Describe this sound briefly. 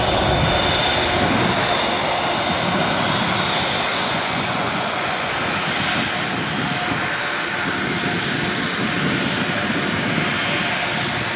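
Airbus A380's four Engine Alliance GP7200 turbofans running at low taxi power as the airliner rolls slowly by: a steady jet rush with high whining tones that drift slightly in pitch.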